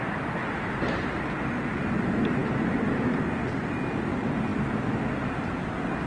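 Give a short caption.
Electric multiple-unit train running out of the station along the line, a steady running noise that slowly fades as it moves away.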